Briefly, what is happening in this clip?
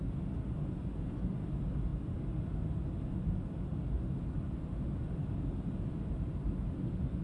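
Steady low rumble of engine and airflow noise inside the cabin of a Boeing 737-700 airliner descending on approach, even and unchanging throughout.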